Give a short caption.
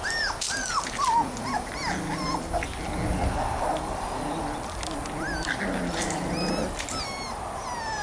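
Young puppies whining and yelping in short, high, rising-and-falling cries, in two spells, with a few sharp clicks between them.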